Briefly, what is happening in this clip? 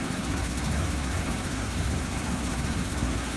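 Vibrating screen running under load, with crushed stone shaking across the screen deck in a loud, steady rattle of machinery.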